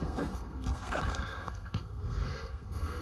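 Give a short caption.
Soft rubbing and handling noise with a couple of sharp taps, as a cat's fur brushes against the phone and its paws bat at a ribbon toy on carpet.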